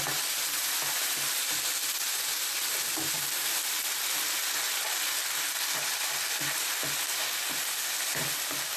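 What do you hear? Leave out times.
Mashed roasted eggplant frying in onion-tomato masala in a nonstick pan, sizzling while a spatula scrapes and taps against the pan.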